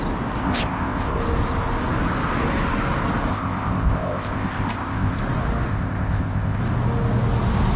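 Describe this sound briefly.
City street traffic: a continuous noise of cars running past.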